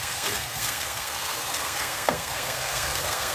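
Chili spice paste and sauce simmering and sizzling in a non-stick wok as a spatula stirs it: a steady hiss.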